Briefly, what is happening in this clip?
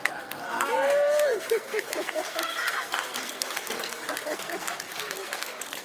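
Audience laughing and applauding, with cheering voices.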